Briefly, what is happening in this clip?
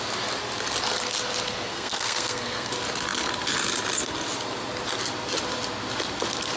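Shoebox tissue paper rustling and crinkling as hands pull it back from the shoes, in several irregular short bursts.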